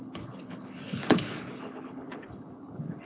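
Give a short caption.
Scattered knocks, clicks and scrapes of things being handled around a wooden shed doorway.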